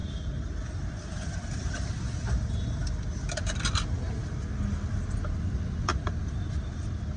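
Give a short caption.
Steady low rumble of street traffic.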